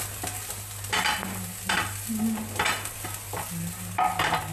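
A spatula stirring sweet corn kernels in a non-stick frying pan, with four sharp scrapes against the pan about a second apart, over a light sizzle of the corn frying in butter.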